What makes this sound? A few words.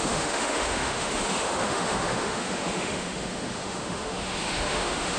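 ocean waves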